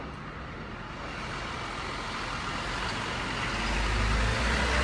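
Truck engine running and growing louder, with a deep rumble building from about four seconds in.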